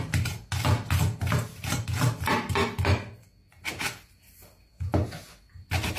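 Broad cleaver-style kitchen knife cutting and scraping along a gilthead sea bream fillet against a wooden cutting board, trimming out the bones. A run of quick strokes, a pause about three and a half seconds in, then more strokes.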